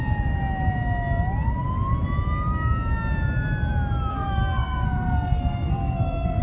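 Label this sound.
siren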